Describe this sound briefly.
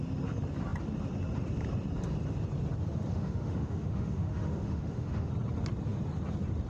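Intercity bus under way at speed, heard from on board: a loud, steady rumble of engine and road noise, with wind buffeting the microphone.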